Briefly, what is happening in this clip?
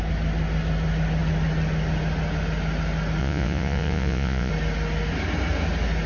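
2020 Toyota Sequoia TRD Pro's 5.7-litre V8 starting through an aftermarket Corsa cat-back exhaust, heard at the tailpipe.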